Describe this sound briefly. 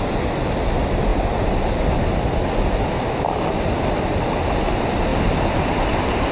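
Fast, silty glacial river rushing over a boulder bed, a steady loud roar of water.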